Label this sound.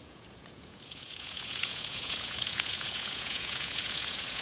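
frying food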